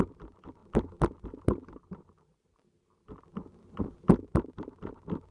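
Sharp underwater clicks and knocks from a diver's gloved hand scraping and tearing at weed on the rocky sea bottom. They come in two clusters with a quiet second between them.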